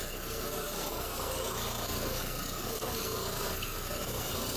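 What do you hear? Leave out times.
Orbital floor machine running, its pad scrubbing across carpet: a continuous rasping rub over a steady motor hum.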